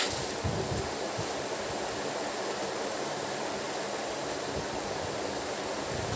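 Steady background hiss, with a sharp click about a third of half a second in and a few soft low thumps of utensils and a bowl being handled on a tabletop.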